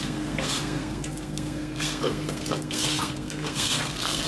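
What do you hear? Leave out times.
Close-up eating sounds of a person eating rice and curry by hand: chewing and mouth noises.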